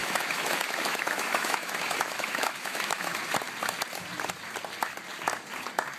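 Crowd applauding, dense clapping that thins out and fades over the last few seconds to a few scattered claps.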